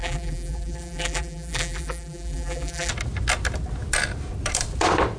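Light clicks and taps of hands pushing thumb screws through the plastic and metal frame of a child's conversion trike to free its surrounding arms, with a louder clatter of parts shortly before the end.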